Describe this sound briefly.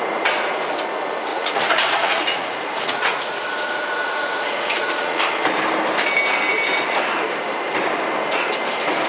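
Open-die forging press and manipulator working a red-hot nickel-alloy bar: a loud, steady machinery din with frequent irregular clanks and knocks from the dies and tongs.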